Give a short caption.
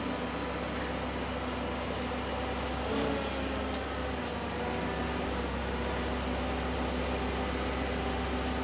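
Heavy scrapyard machinery, a tracked mobile shredder and a grab-arm excavator, running with a steady diesel hum, with an occasional sharp metal clank.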